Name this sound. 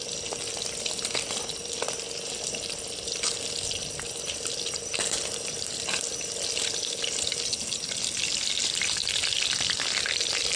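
frying food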